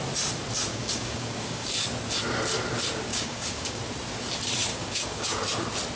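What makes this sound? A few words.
razor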